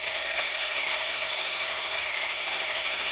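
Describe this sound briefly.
Wire balloon whisk beating egg whites and sugar into meringue in a bowl.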